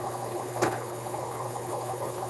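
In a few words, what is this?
belt grinder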